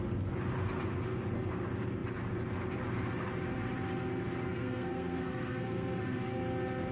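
A ship-mounted hydraulic excavator running under load as its bucket digs into limestone cargo in the hold. The engine and hydraulic pumps make a steady drone with held whining tones, and a new tone joins about four seconds in.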